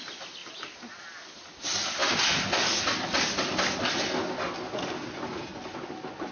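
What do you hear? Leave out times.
Steam road roller running as it crawls across a small bridge towing a wooden living van.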